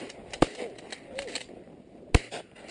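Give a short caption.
A volley of shotgun shots from several duck hunters firing at once.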